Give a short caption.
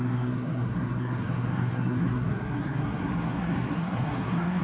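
A steady, low, engine-like mechanical hum under a constant wash of noise.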